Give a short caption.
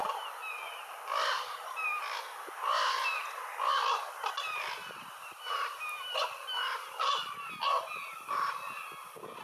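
A group of ravens calling without pause, many short calls overlapping one after another.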